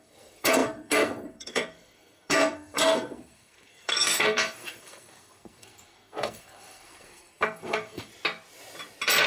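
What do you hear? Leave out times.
Hammer blows on a brass drift, tapping the bearing race down on a tractor steering column in its cast-iron steering box.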